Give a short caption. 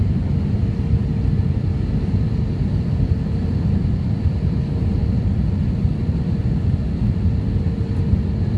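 Cabin noise inside an Airbus A319 on approach: the steady rush of airflow and engine hum, with a thin droning tone that wavers slightly in pitch.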